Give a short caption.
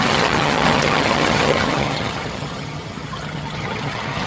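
Sea waves breaking and washing up a beach.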